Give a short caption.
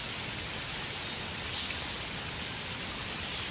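Water trickling and splashing over rocks in a small hillside runoff, a steady even rush, with a few faint bird chirps now and then.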